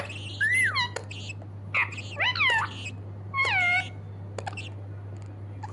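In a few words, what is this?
parakeet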